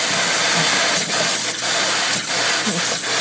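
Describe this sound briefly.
Water from a garden hose hissing and splashing into a plastic kiddie pool as a pit bull bites and laps at the stream, a steady hiss broken by brief dips.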